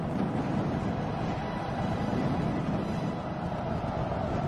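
Large fireworks barrage, many bursts overlapping into a steady rumble and crackle.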